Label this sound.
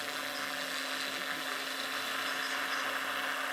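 RC helicopter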